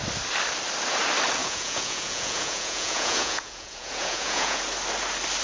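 Skis hissing and scraping over spring snow, swelling with each turn, with a brief lull about three and a half seconds in.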